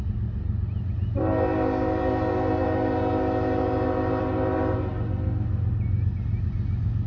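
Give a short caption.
CSX ES44AH-led all-GE diesel locomotive consist approaching with a steady low engine rumble. Its chime horn sounds three long blasts for the grade crossing.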